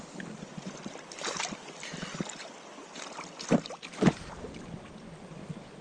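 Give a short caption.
Flowing river water with a brown trout thrashing in a landing net at the surface, splashing several times.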